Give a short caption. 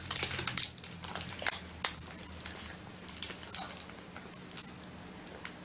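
Plastic snack-bar wrapper crinkling as it is handled and peeled open.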